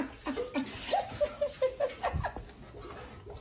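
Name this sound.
laughter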